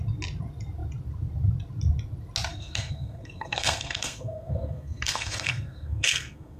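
Fingers handling and flicking a three-arm plastic ball-bearing fidget spinner: about six sharp plastic clicks, each with a short scraping rustle, over a faint low rumble. By the end the spinner has been stopped in the hand.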